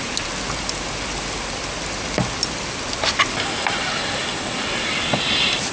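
Steady high-pitched chirring of night insects, with a few sharp clicks scattered through, the loudest a little under two and a half seconds in.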